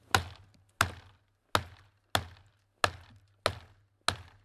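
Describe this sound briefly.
Hultafors Hultan hatchet chopping into a downed hemlock branch.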